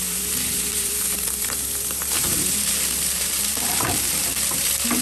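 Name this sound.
frying pan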